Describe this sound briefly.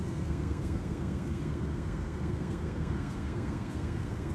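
Thai express passenger train standing at the platform, its diesel engines idling with a steady low rumble.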